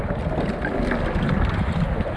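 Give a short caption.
Stand-up paddle strokes and water splashing and lapping around a paddleboard, under steady wind noise on the microphone.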